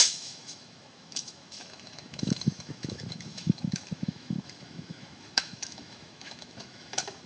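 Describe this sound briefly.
Handling noise at an outboard's powerhead between compression readings.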